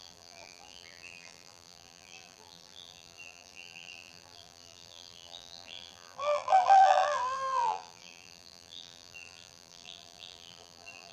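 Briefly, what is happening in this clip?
Roosters crowing.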